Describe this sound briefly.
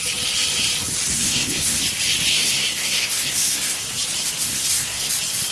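High-pressure garden hose spray nozzle making a steady hiss as its jet blasts soil and cores off the steel tines of a core aerator onto concrete.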